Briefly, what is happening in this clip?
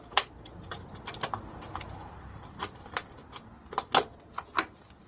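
Scattered light clicks and metallic taps of hands and a tool working on a motorcycle's rear axle and chain. They come in small irregular clusters.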